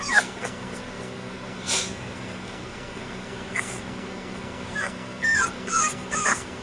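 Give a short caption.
Two-week-old boxer puppy whimpering in short, high-pitched squeaks and whines, many falling in pitch.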